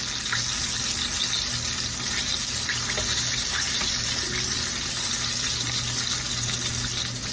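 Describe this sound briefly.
Chicken pieces sizzling steadily in a skillet of hot frying oil, with a few faint clicks from metal tongs.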